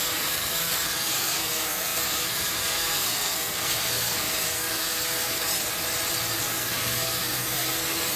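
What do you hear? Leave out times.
Electric angle grinder with an abrasive disc grinding a steel knife blade made from a file: the motor runs steadily, with the hiss of the disc on the steel.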